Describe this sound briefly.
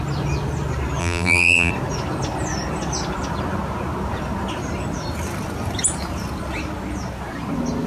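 Wild birds giving short, sharp chirps and calls at irregular intervals.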